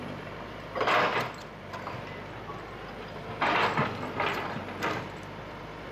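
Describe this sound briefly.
Excavator-mounted hydraulic breaker hammering rock.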